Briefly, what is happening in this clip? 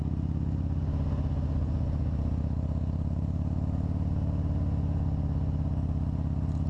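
Motorcycle engine running under way, heard from the bike itself.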